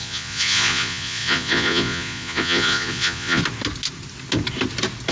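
Irregular clicks and knocks of hard plastic parts handled and pressed together as a 3D-printed window switch mount is test-fitted.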